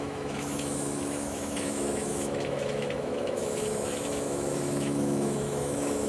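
Aerosol spray paint can hissing in long bursts, stopping briefly twice, over a steady low mechanical hum.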